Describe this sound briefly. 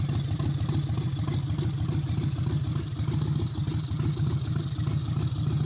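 Rat rod motorcycle's V-twin engine running steadily with a rapid, even exhaust pulse.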